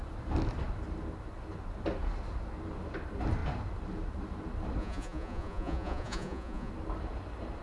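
JR West 115 series electric train running along the track, heard inside the front car: a steady low rumble, broken by a few sharp clacks from the wheels and car body.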